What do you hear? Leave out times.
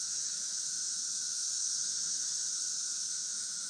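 Chorus of 13-year periodical cicadas (Brood XIX) singing in the trees.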